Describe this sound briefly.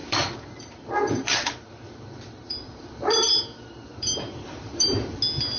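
A dog barking over and over in short barks, with four sharp snaps among them from a Nerf Sharpfire dart blaster being fired.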